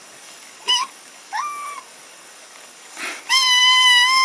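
A cat meowing: two short meows in the first two seconds, the second rising then holding its pitch, then a long, steady, drawn-out meow near the end.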